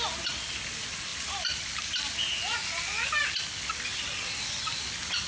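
Guineafowl calling: a series of short, sharp calls at uneven intervals, some with quick swoops in pitch.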